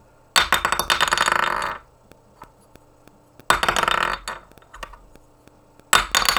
Sound effects > Objects / House appliances
FOLYProp-Blue Snowball Microphone, CU Snail Shell, Clatter Nicholas Judy TDC
A snail shell clattering.
Blue-brand, Blue-Snowball, clatter, foley, shell, snail